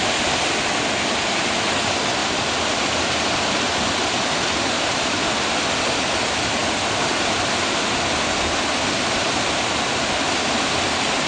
Sound effects > Natural elements and explosions
From a big stream in Hvalvik, Faroe Islands. Almost a water fall. Recorded with Samsung phone.
creek, running, stream, water